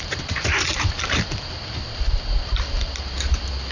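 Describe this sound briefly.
White-tailed deer, a doe and a spotted fawn, walking through dry twigs and leaf litter: scattered irregular clicks and crackles.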